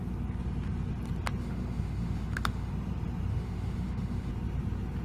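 Steady low rumble, with two brief sharp crunches about a second apart near the middle as a puppy chews dry kibble from a paper bowl.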